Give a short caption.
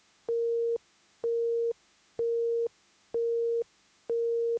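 Isochronic tone.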